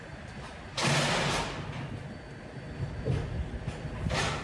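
Pallet jack rolling across a semi-trailer's floor: a rumbling, clattering run with a loud jolt about a second in and another burst near the end.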